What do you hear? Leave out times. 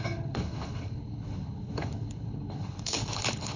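Kitchen scissors cutting through crisp fried turon (banana spring rolls), the fried wrapper crunching and crackling. The crunching comes in three bunches.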